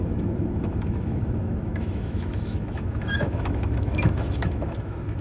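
Truck driving, heard from inside the cab: a steady low rumble of engine and road noise, with a few light clicks and rattles partway through.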